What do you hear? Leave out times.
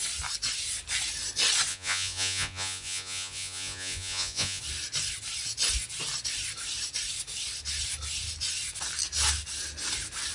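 A cloth rag rubbing a paste into a steel scissor blade with quick back-and-forth strokes.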